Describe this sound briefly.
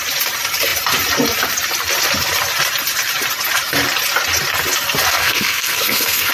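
Chicken and vegetables sizzling in a frying pan as potatoes and carrots are scraped off a plate into it with a spoon. A few sharp clicks of the spoon against the plate and pan stand out over the steady sizzle.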